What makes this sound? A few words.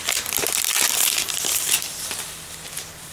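booster pack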